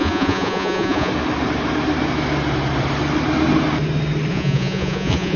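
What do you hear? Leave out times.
Exhaust of a BMW M4's twin-turbo straight-six and a Lamborghini Gallardo's V10 pulling away slowly.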